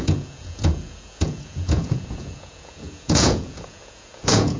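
About four sharp knocks, then two louder, heavier bangs a little over a second apart.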